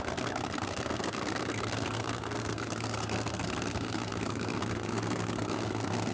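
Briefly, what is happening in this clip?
Supercharged, nitromethane-fuelled engine of a fuel altered drag car idling steadily.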